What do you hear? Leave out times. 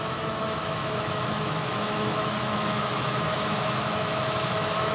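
Claas Jaguar 820 self-propelled forage harvester chopping maize: a steady machine drone with a few steady high tones over it, growing slowly louder.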